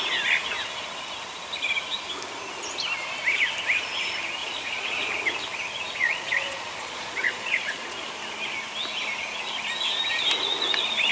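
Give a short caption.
A wild turkey tom gobbling at times over a chorus of songbirds singing and chirping.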